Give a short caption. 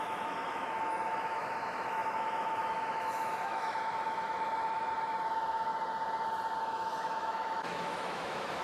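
Steady machinery rumble and hiss on a ship's vehicle deck.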